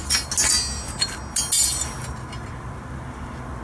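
Pieces of steel clinking: a small drilled steel template plate and a flat steel bar knocked together and set down on a concrete floor, with a short metallic ring. A few light clinks come about half a second in, and a louder cluster follows near the two-second mark.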